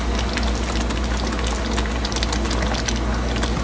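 Thick ground-beef tomato sauce simmering in a pot, its bubbles popping in small irregular clicks, over a low steady hum.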